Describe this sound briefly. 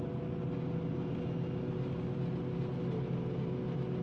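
LPG-powered MAN NL 273 T3 city bus running.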